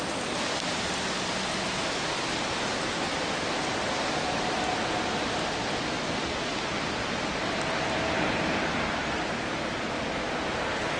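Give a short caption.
Steady rushing noise of a Boeing 787-10's jet engines on arrival, mixed with wind noise, with faint engine tones that slowly drop in pitch.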